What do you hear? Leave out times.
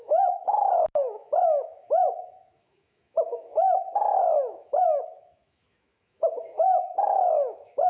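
Spotted dove cooing: four phrases of about five quick coos each, every coo rising and falling in pitch, with short pauses between the phrases.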